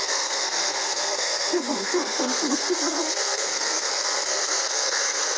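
Handheld spirit box, a radio sweeping through stations, giving out steady loud static hiss, with a brief snatch of voice-like sound about one and a half seconds in.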